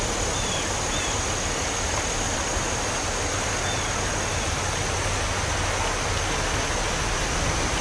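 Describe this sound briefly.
Outdoor field ambience: a steady faint high-pitched drone like insects, over a low wind rumble on the microphone.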